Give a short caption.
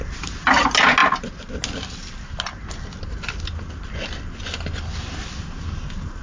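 Hands crumbling and pressing potting mix around an azalea's root ball in a plastic bonsai pot: the soil crackles and rustles.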